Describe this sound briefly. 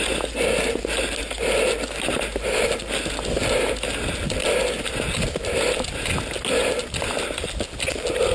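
Cross-country skis and poles working on a snowy trail in a steady, rhythmic stride, with a regular beat of swishes and pole clicks.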